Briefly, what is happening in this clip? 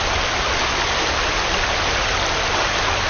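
A shallow river running over rocks and small rapids, a steady rushing of water.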